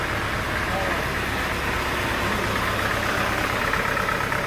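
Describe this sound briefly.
Band sawmill machinery running steadily without cutting, a constant low hum, with several sharp knocks as a large teak log is shifted into place on the carriage. Voices talk over it in the first part.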